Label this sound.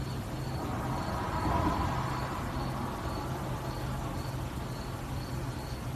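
cricket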